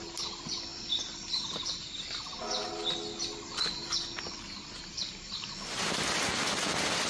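Birds chirping at dawn, with two long, held pitched calls about three seconds apart. About five and a half seconds in, heavy rain starts drumming on a camping tarp and dripping off its edge, loud and steady.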